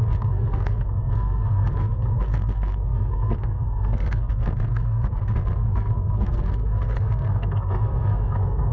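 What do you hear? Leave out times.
Heavy wind rumble on the microphone of a bicycle-mounted camera, from a road bike ridden at race speed.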